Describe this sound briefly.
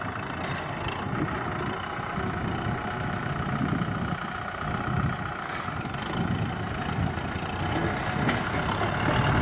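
Kubota M6040SU tractor's diesel engine running steadily as its front blade pushes soil.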